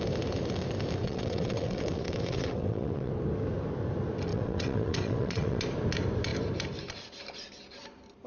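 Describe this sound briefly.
Stick (SMAW) welding arc from an E6013 electrode at about 120 amps, crackling steadily as a bead is run down a butt joint.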